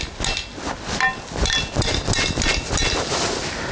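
Steel gusset plate being tapped into the slotted end of a steel pipe brace with the back of a hatchet, used in place of a hammer. It makes a run of sharp metal-on-metal knocks, about three a second, some ringing briefly.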